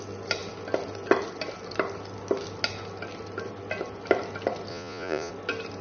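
Wooden spatula stirring whole spices frying in ghee in an aluminium pressure cooker, knocking and scraping against the pot about twice a second.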